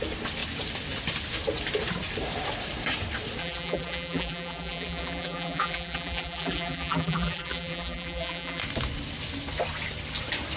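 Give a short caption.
A pot of beef shank and pork ribs cooking on the fire, a steady bubbling hiss. A few louder knocks come through.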